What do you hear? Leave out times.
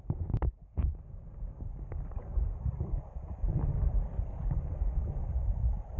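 Muffled underwater noise picked up by a camera held below the surface: a low, steady rumble of moving water.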